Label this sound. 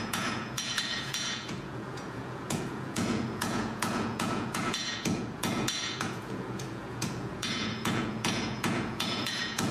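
blacksmith hammering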